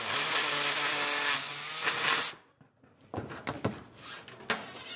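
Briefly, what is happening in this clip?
DeWalt brushless cordless drill-driver driving a screw through galvanized steel roof flashing. The motor gives two short blips.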